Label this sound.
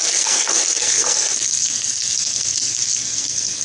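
frying food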